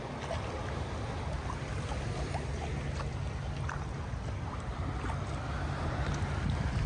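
Water splashing and dripping around a kayak on open water, with small scattered drips and a steady rumble of wind on the microphone.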